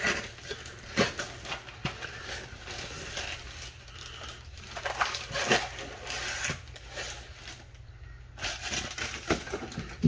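Packaging of a 2021 Bowman Platinum trading-card mega box being handled: cellophane wrap crinkling, cardboard flaps and the inner box sliding and scraping, then foil card packs rustling. The sound is a string of light, scattered rustles and sharp clicks.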